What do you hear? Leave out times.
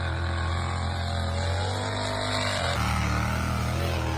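Mega truck's big engine revving hard at full throttle, its pitch rising and falling as it accelerates. The sound cuts abruptly several times as one short recording gives way to the next.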